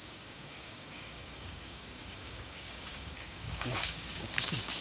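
Steady, high-pitched drone of insects in the streamside bush, unbroken throughout, with a few faint rustles near the end.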